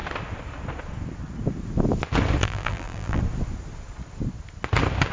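Daytime fireworks salute: a rapid run of firecracker bangs and crackling over a continuous low rumble, with two sharper, louder reports about two seconds in and near the end.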